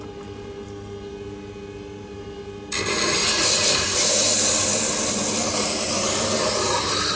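Scheppach Tiger 3000 VS wet-stone grinder running with a steady low hum. About two and a half seconds in, a knife blade held in the jig is set on the wet stone and a steady grinding hiss starts up.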